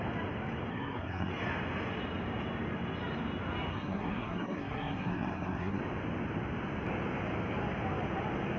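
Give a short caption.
Steady outdoor background noise: a low rumble typical of traffic, with faint voices mixed in.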